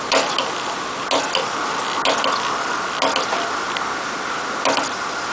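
Sony CDP-C345 CD changer skipping through tracks as its track-skip button is pressed: five sharp double clicks about a second apart, over a faint steady hum.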